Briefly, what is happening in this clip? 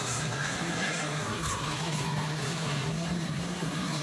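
A siren wailing.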